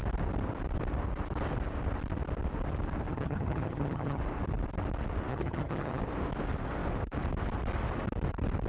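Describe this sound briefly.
Motorcycle running at steady speed on the open road, its engine drone under heavy wind rush and buffeting on the microphone.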